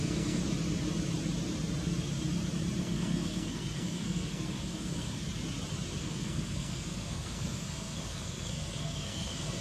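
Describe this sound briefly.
A motor vehicle engine running steadily.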